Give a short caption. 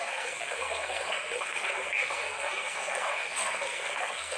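Water trickling and splashing in a steady, continuous flow, with a faint steady high whine beneath it.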